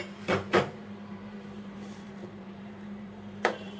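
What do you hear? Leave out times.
Kitchen knife cutting roasted eggplant and knocking against a ceramic plate.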